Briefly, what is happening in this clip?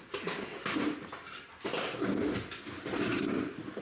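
Hand tools being picked up and handled on a workbench.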